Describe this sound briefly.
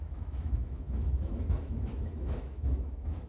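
Cable-pulled airport people-mover tram running on steel rails, heard from inside the car: a steady low rumble.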